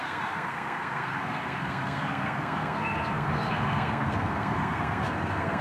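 Outdoor ambience: a steady low rumble and hiss, a little louder in the middle, with scattered short, high bird chirps.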